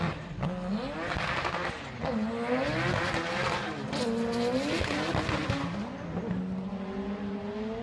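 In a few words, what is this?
race car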